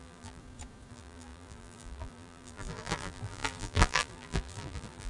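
Quick computer mouse clicks, a cluster of them from about three to nearly four and a half seconds in, over a faint steady hum.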